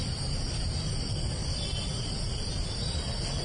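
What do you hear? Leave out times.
Crickets chirring steadily in the night, with a steady low rumble underneath.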